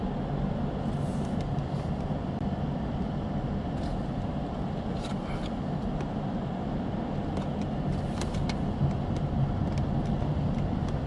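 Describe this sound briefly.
A car driving slowly, its engine and tyres making a steady low running noise, with a few faint scattered clicks.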